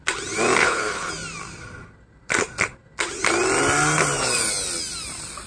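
Rebuilt car starter motor bench-tested off a battery by touching a jumper wire to its solenoid terminal. Twice, a sharp click is followed by the motor whirring up and then falling away in pitch as it coasts down, with a few short clicks between the two runs: the serviced starter spins freely.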